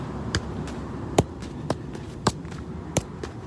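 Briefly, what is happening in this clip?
Size 4 football being juggled on the feet.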